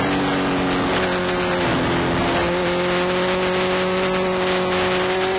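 Suzuki GSX-R1000's inline-four engine running at road speed through bends. Its note drops a little about a third of half a second in, then rises again between one and a half and two and a half seconds in and holds steady, with wind rushing over the microphone.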